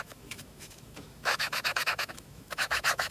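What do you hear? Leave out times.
Felt-tip marker scribbling on paper in runs of rapid back-and-forth scratchy strokes, with short pauses between runs. There are a few light ticks before the scribbling starts.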